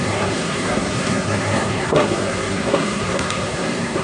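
Chopped onion sizzling in hot oil in a karahi, stirred with a spatula, with one sharp knock about two seconds in and a lighter one just after. The onion is being fried until lightly browned.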